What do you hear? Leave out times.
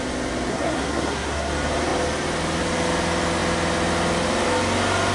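Subaru Legacy B4 2.0GT DIT's turbocharged 2.0-litre flat-four heard at its twin exhaust tips, free-revved.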